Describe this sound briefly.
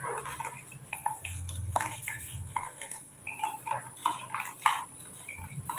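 A metal spoon stirring milk formula in a clear plastic cup, making faint, irregular clicks and scrapes against the cup's sides.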